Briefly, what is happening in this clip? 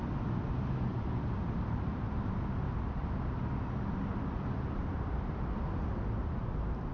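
Steady city traffic noise, a dense low rumble with no breaks, from the roads on and beneath the elevated decks.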